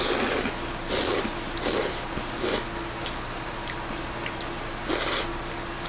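Noodle slurping: a person sucking up instant ramen noodles with broth. One longer slurp, then three short ones about two-thirds of a second apart, and one more a little after the halfway point.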